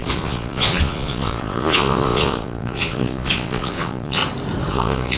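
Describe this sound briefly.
A person biting and chewing food, with irregular soft clicks and smacks of eating.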